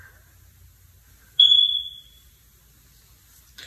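A single high, clear ping about one and a half seconds in, starting suddenly and dying away over about a second, against near silence.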